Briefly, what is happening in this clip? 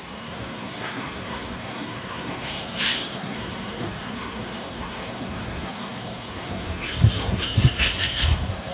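Crickets chirping in a steady, evenly pulsing high trill. Over it come a few scattered bursts of crackling snaps and thumps.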